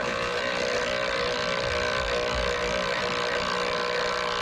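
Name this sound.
power tool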